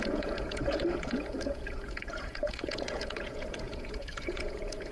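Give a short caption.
Underwater sound picked up by an action camera in its housing while snorkeling: muffled sloshing and gurgling water with many small scattered clicks and crackles.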